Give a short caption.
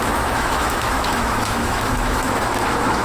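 Chicken feet in spicy sauce sizzling in a frying pan on a portable gas burner: a steady crackling hiss with scattered small clicks.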